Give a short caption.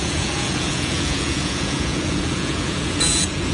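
Handheld 1000 W fiber laser welder firing short tack welds on 2 mm stainless steel plate.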